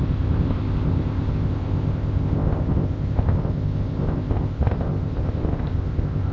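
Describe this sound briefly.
Royal Enfield Meteor 350's single-cylinder engine running steadily while riding, under heavy wind rumble on the microphone.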